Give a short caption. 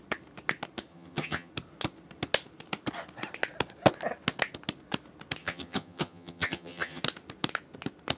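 Body percussion by several people.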